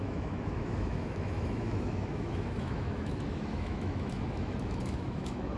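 City street ambience: a steady low rumble of road traffic, with a few faint ticks midway through.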